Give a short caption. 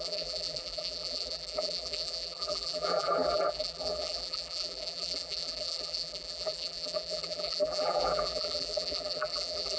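Underwater sound picked up through a camera housing: a steady faint hum, with muffled swishing surges from the diver's movement.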